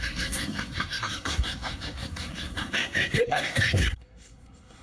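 A person laughing in quick, breathy pulses, loudest near the end and cutting off suddenly about four seconds in.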